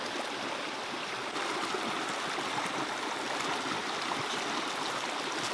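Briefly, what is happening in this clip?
A shallow stream running steadily over rocks, an even rushing of water. About six short sharp clicks stand out at scattered moments.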